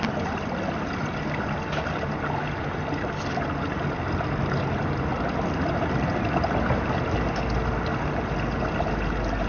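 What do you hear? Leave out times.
Steady trickle of running pool water, with a few sharp clicks.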